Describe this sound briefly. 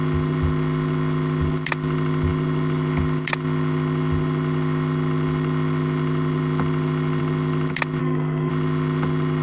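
Steady low electrical hum, with four sharp computer mouse clicks.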